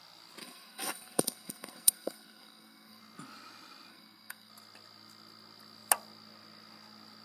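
Steel slip-joint pliers clicking and knocking against the metal terminals and nuts of a motorcycle generator: a cluster of sharp clicks in the first couple of seconds, one near the middle and a loud one about six seconds in, over a faint steady low hum.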